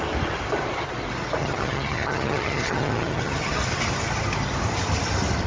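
A child's small bicycle rolling across paving tiles: a steady rushing noise with a few light clicks and rattles as it goes.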